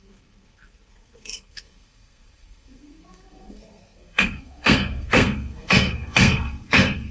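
Hammer blows on metal in a steady rhythm, about two a second, starting about four and a half seconds in, each with a short metallic ring.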